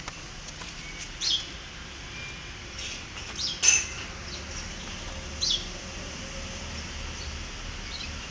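Birds chirping: a few short, high chirps scattered through, the loudest about three and a half seconds in, over a steady low background rumble.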